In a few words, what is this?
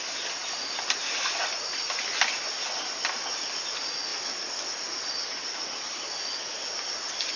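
insects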